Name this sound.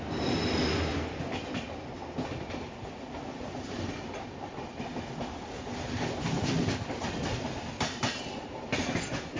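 train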